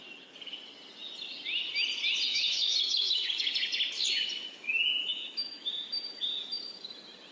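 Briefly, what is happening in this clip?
Small birds singing.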